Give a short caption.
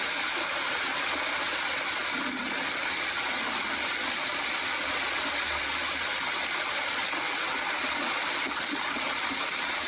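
Heavy rain falling on a vehicle's windscreen and roof, heard from inside as a loud, steady hiss, with a faint low rumble coming and going underneath.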